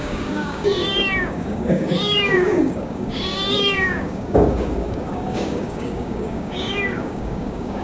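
Young ginger kitten meowing four times, each call high and arching up then down in pitch, with one short knock between the third and fourth calls.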